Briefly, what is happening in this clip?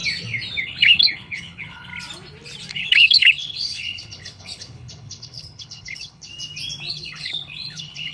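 Ashy tailorbird (prenjak) calling.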